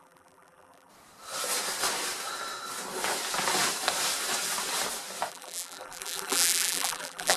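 Crinkly rustling of a Gore-Tex British Army bivvy bag as someone wriggles out of it and pushes open its drawstring hood. It starts about one and a half seconds in and comes and goes unevenly.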